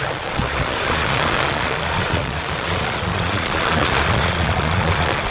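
Steady wash of choppy sea water around a sailing catamaran, with wind buffeting the microphone.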